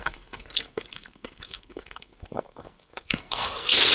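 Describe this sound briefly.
A person eating close to the microphone: crunching bites and chewing in irregular bursts.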